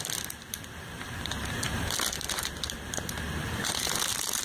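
Plastic packaging crinkling and rustling as cosmetics are handled, in three spells: at the start, around two seconds in, and again near the end.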